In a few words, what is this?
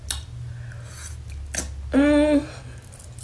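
spoon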